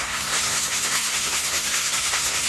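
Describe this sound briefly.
Fingertips scrubbing a scalp through thick shampoo lather: a soft, steady rubbing of wet, foamy hair, with a few short lulls.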